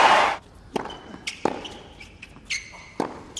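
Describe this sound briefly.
Tennis on a hard court: the crowd cheering and applauding in three loud spells, each cut off suddenly. Between them, in the quieter stretches, tennis balls are struck by racquets and bounced on the court.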